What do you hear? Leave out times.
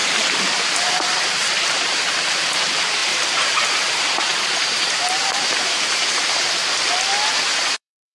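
Steady rain falling on forest foliage, an even hiss with scattered sharp drips and taps.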